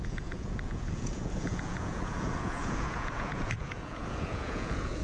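Wind buffeting the camera microphone over the steady low rumble of an ICE recumbent trike rolling along a rough road, with a scatter of light ticks and one sharper click a little under four seconds in.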